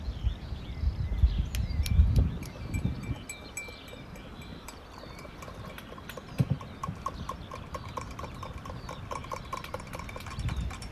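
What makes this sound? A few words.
spoon in glass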